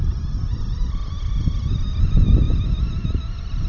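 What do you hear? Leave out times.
Homemade RC tractor's small electric motor and WPL gearbox whining as it drives over sand.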